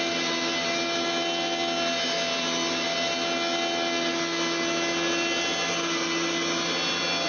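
Electric flour mill (pulverizer) running steadily while grinding rice, a constant hum with several held tones.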